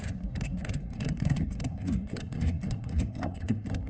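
Ratchet strap tensioner being cranked to tighten a load strap on a flatbed trailer, its ratchet clicking sharply several times a second, over the steady low hum of an engine running.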